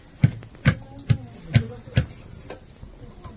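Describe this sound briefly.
Wooden plunger churning buttermilk in a tall metal can.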